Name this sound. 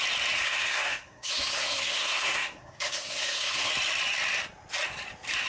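wood lathe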